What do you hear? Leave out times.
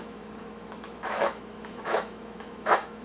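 A wooden match struck over and over along the striker strip on the side of a cardboard matchbox.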